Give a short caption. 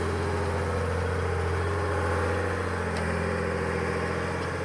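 Freightliner Unimog FLU-419's diesel engine running.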